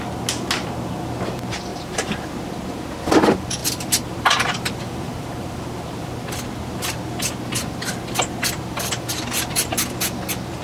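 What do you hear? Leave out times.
Metal hand tools clicking and knocking at a car engine's spark plug wells during a spark plug change.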